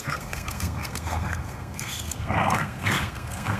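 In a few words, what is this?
dog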